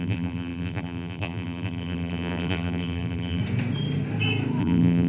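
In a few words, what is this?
vehicle engine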